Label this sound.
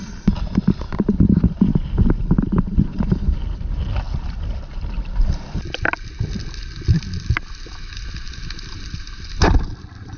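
water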